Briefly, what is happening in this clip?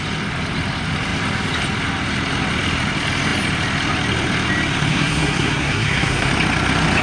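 A 1943 WWII jeep's four-cylinder engine running steadily as it drives slowly across grass, growing louder as it comes closer.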